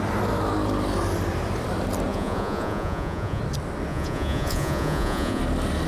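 Steady road traffic noise from vehicles driving on the street, with a few light clicks.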